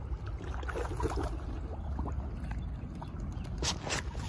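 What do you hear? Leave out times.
Water lapping and trickling at the edge of a koi pond, over a steady low rumble.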